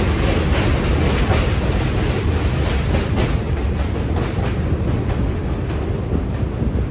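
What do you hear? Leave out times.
R46 subway train running past on elevated track and moving away.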